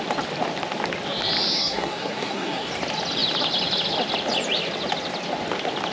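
Rain falling steadily, with scattered drop ticks close by. A bird sings over it: a short buzzy note about one and a half seconds in, then a run of quick high notes from about three to five seconds in.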